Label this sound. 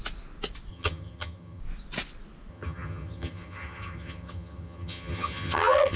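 voice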